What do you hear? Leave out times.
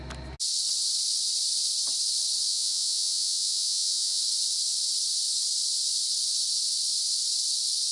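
A loud, steady, high-pitched insect drone fills the roadside forest.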